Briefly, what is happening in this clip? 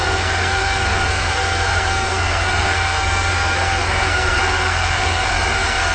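Coaxial copter's electric motors and counter-rotating propellers running in steady forward flight: a steady whine whose pitch wavers slightly, over a low hum.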